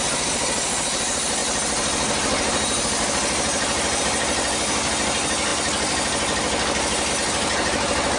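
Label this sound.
band saw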